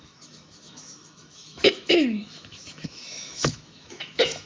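A person's short wordless vocal sounds: two sharp outbursts, each falling in pitch, the first about two seconds in and the second near the end, with a sharp click between them.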